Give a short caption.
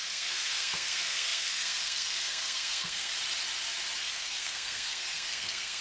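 Marinated chicken sizzling in a hot frying pan.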